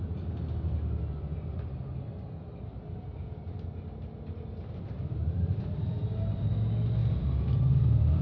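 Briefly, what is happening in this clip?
Volvo B7RLE bus's six-cylinder diesel engine and drivetrain heard from inside the passenger cabin on the move.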